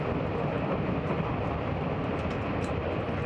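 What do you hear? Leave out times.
Steady rumble inside a Taiwan Railways DR3000 diesel multiple unit running through a long tunnel, the engine and wheel noise heard from the passenger cabin.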